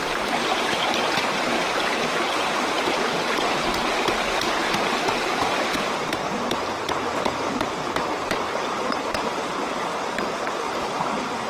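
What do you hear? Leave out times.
A steady rushing, water-like hiss.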